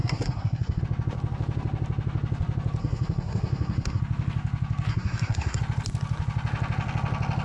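Motor Sich engine running steadily with an even, rapid putting beat, with a few light clicks over it.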